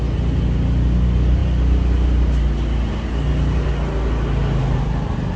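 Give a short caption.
Low rumble of a running engine, its pitch shifting up and down a few times.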